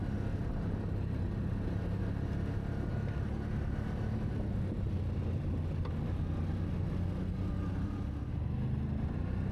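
Quad bike (ATV) engine running steadily while riding along a dirt forest road, with a faint single click about five and a half seconds in.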